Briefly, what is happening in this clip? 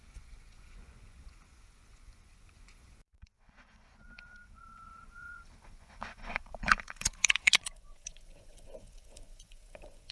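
Wind and sea noise from a GoPro on a kayak.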